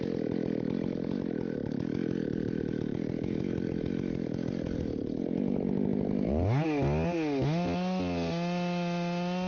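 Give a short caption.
Stihl MS661 two-stroke chainsaw cutting into a white fir trunk at full throttle.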